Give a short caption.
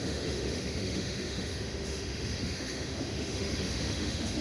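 Freight train cars rolling past close by: a steady, loud rumble and clatter of steel wheels on the rails that keeps on without a break.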